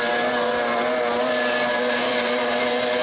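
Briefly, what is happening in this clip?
30 hp outboard engines of racing tunnel boats running flat out: a steady high-pitched engine whine whose pitch wavers slightly, over the hiss of the hulls on the water.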